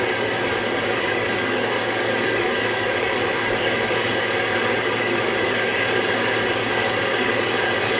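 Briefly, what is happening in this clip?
Handheld gas torch burning with a steady hiss, its blue flame heating a brass joint for silver soldering.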